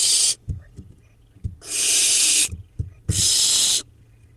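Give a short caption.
Barn owl nestlings giving their rasping, hissing begging calls (the 'snore' of young barn owls).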